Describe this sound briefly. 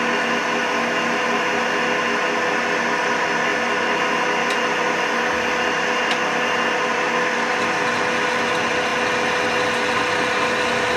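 Metal lathe running steadily with its motor and gears whining, a drill bit held in the spinning chuck boring into a metal bar.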